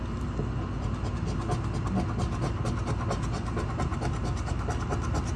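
A coin scraping the coating off a scratch-off lottery ticket lying on a table, in quick repeated strokes.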